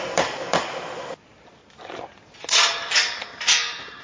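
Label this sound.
rooster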